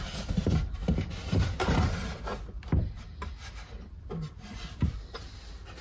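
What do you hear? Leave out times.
Handling noise from a metal-cased bench DC power supply.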